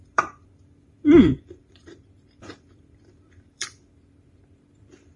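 A person tasting a spoonful of creamy chicken and sweet potato salad: soft mouth and chewing sounds with a few small spoon clicks, and a short hum that falls in pitch about a second in.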